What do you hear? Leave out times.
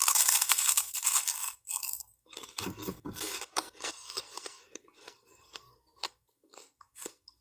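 Close-miked crunching and chewing of buttered toasted French bread.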